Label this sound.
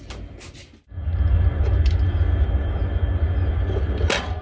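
train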